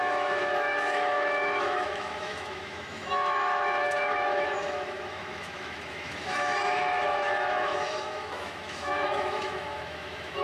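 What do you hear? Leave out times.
A passenger train's cars rolling past close by.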